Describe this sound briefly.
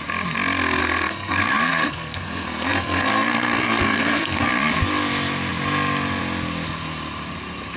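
Yamaha YFZ 450R quad's single-cylinder four-stroke engine heard on board, revving hard and easing off again and again as the rider works through the gears. Scattered knocks and rattles come from the machine over rough ground.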